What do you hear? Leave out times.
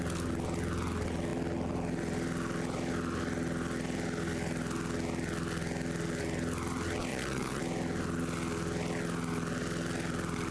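Lawn mower engine running steadily at constant speed, loud and close.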